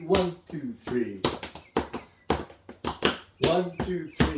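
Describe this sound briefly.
Hard-soled leather shoes tapping and striking a tiled floor in a waltz clog step dance, a quick run of sharp clicks and knocks in waltz rhythm. A man's voice sings the tune along with the steps.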